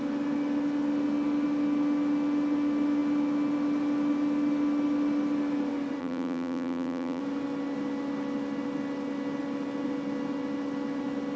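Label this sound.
hum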